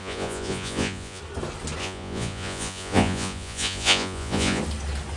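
Footsteps and scuffs of people walking over the rocky floor of a tunnel, with scattered soft knocks and clicks.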